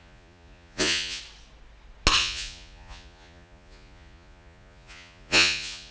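Three sharp shots from .22 rimfire smallbore target rifles, about one, two and five and a half seconds in, each with a short echoing tail.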